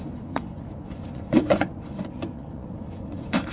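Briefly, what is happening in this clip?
Scattered clicks and knocks of a Sea-Doo reverse cable and its fittings being handled and drawn out of the plastic housing, over a steady low hum.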